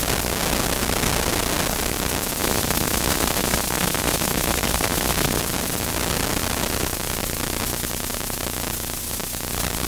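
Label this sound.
static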